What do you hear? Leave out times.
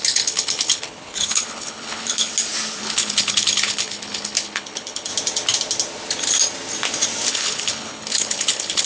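Rapid metallic clicking and clinking, small metal parts and tools knocking together in quick runs with bright ringing tones.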